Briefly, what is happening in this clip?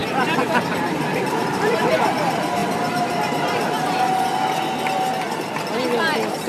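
Roadside crowd of spectators cheering and chattering, with a few long held calls, over the footsteps of a pack of marathon runners on the pavement.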